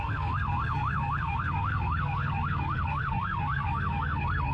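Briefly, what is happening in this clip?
Emergency vehicle siren.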